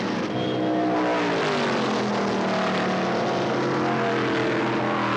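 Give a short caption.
Formula 5000 racing cars' Chevrolet V8 engines at racing speed, the pitch climbing and dropping again and again as the cars accelerate, change gear, lift for corners and pass by. At times two engine notes overlap.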